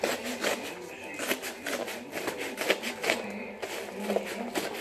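Scissors cutting open a padded paper mailer envelope: a run of irregular snips and crinkling of the paper.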